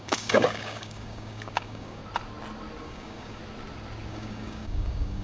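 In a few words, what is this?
slingbow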